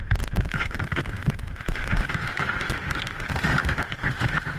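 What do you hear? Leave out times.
Whitewater of a flooded river rushing and crashing around a kayak being paddled through rapids: a loud, continuous churning rush with repeated surging splashes.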